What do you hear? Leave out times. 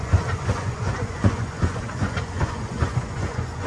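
Rail bike's steel wheels rolling fast along old railroad track: a steady rumble and rattle, with sharp clacks as the wheels cross rail joints.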